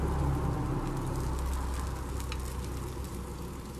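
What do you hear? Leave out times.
Chicken thighs sizzling in oil in a steel paella pan on a gas grill, stirred and turned with a wooden spoon.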